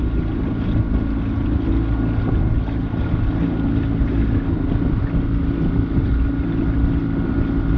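Outboard motor of a small aluminium boat running steadily under way, its hum unchanging, with wind buffeting the microphone.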